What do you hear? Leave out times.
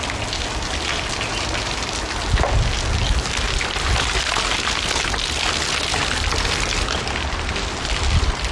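Heavy rain falling and splashing on a wet surface.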